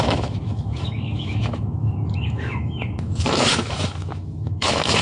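Paper sign rustling and crinkling as it is handled close to the microphone, in two louder bursts, one about three and a half seconds in and one near the end. Faint bird chirps can be heard between them.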